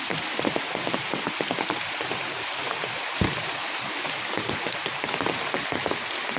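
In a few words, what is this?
rain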